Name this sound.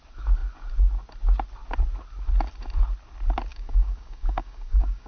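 footsteps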